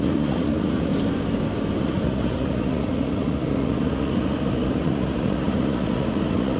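JCB backhoe loader's diesel engine running steadily at high revs, working the hydraulics to lift a heavy log with the backhoe arm; the engine tone rises right at the start and then holds.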